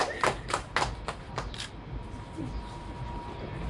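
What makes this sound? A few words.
applause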